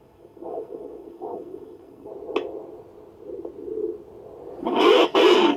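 Handheld fetal doppler's speaker giving a muffled whooshing hiss as the probe is pressed into the lower abdomen, searching for the fetal heartbeat. It is interrupted by two loud bursts of hiss about four and a half seconds in.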